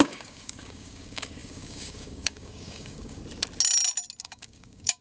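Metal clicks and rattles of an M32 six-shot 40mm revolver-type grenade launcher being reloaded by hand. A sharp snap comes near the start, then a few single clicks, a short rattle about three and a half seconds in, and another snap near the end.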